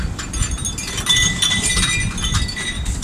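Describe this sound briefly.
Light metallic clinking and chiming: many short high ringing notes at a few recurring pitches, with scattered clicks over a steady low rumble.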